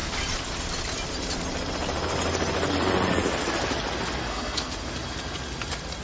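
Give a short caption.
Car wreck exploding, a movie explosion effect.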